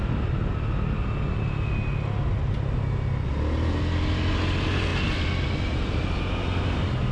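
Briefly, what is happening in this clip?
Car engine and road noise heard while driving: a steady low hum that steps up and down in pitch as the speed changes, over constant tyre and wind noise.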